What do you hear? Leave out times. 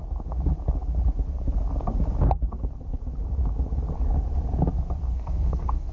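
Muffled underwater rumble from a camera held in a waterproof housing under the lake surface.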